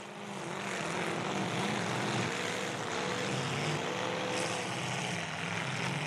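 Several demolition derby cars' engines running and revving together across the arena, a dense steady engine noise whose pitch wavers up and down.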